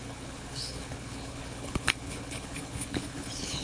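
Small wet clicks and lip smacks as liquid lipstick is worked onto the lips with its applicator wand, with one sharper click about two seconds in, over a steady low electrical hum.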